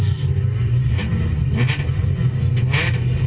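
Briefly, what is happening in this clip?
Folkrace car's engine heard from inside the cabin, revving up and falling back again and again as it is driven hard on a dirt track, over a steady low drone.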